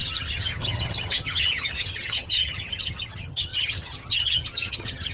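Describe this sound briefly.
A flock of budgerigars chirping and chattering continuously, many birds calling over one another, with occasional wing flaps.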